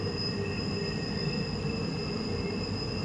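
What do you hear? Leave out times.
Norfolk Southern maintenance-of-way camp train cars rolling past on a sharp curve. A steady rumble runs under a high wheel-flange squeal at several pitches, with shorter squeals coming and going, as the wheels grind against the rail on the curve.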